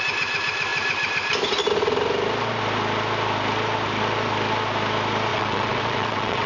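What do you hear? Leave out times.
Push lawn mower's small engine running on a 50/50 gasoline-diesel mix.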